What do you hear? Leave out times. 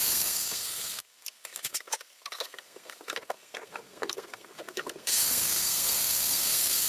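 Workshop power tools shaping wooden parts in turn: a Ferm bench belt sander running with wood pressed to the belt.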